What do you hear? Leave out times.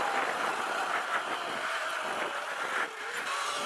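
Sur-Ron Light Bee electric dirt bike with a KO Moto Factory Spec motor and controller being ridden hard off-road. The electric motor's whine rises and falls in pitch again and again with the throttle and speed, over a steady rushing noise.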